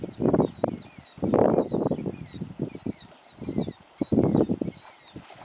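A horse stamping and splashing in a muddy puddle of shallow water, with hooves churning the water in irregular bursts. Birds are chirping steadily over it.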